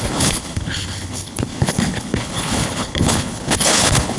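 Clip-on microphone handling noise: scattered knocks and clicks, then a louder rubbing rustle about four seconds in as it is fastened to a jacket lapel.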